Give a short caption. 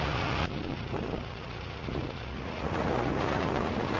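Tecnam P2002 Sierra's Rotax 912 engine and propeller running steadily as the light aircraft taxis.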